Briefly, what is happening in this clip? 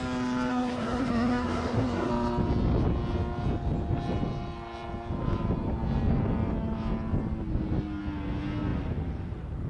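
52cc Taurus gas engine of a giant-scale RC Extra 330L in flight overhead, propeller buzzing.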